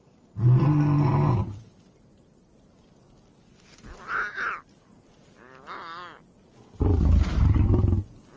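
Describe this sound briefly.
Male lion growling and grunting at his cubs in a series of low calls.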